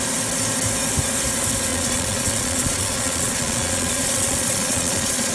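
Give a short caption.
60-watt fiber laser marker running with a steady machine hum, while the beam ablates the painted sledgehammer head with a high hiss.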